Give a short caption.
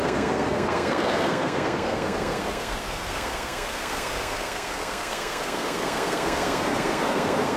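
Fast river current rushing through a rocky riffle, a steady wash of water heard close up from midstream.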